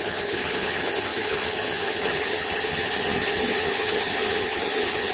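KitchenAid Artisan stand mixer's motor running steadily as its beater creams butter and sugar in the steel bowl, getting slightly louder about two seconds in.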